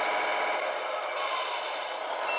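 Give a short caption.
Tamiya MFC-01 multi-function sound unit in a 1/14 Globe Liner RC truck, playing its simulated big-rig diesel engine sound through the truck's small speaker while the truck drives, the engine note rising and falling with the throttle.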